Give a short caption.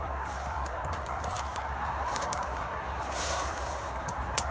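Footsteps pushing through dry undergrowth and leaf litter, with many small twig snaps and crackles, over a steady low rumble.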